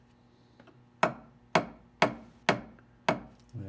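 Small hammer tapping a pin into a wooden model bowsprit: five sharp, light taps about half a second apart. The pin is going into a pilot hole that was not drilled quite deep enough.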